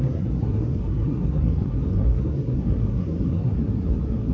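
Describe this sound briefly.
Steady, loud low rumble of an Airbus A319-131 heard from inside the cabin: its IAE V2500 engines and the airflow, holding an even level with no rise or fall.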